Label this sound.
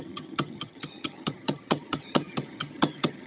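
mortar and pestle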